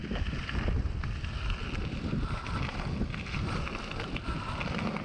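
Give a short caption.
Wind rushing over the camera microphone, with mountain bike tyres rolling over loose gravel and scattered clicks and rattles from the bike on a fast downhill run.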